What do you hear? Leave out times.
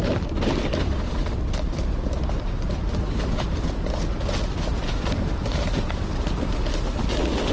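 Snowboard sliding downhill over snow.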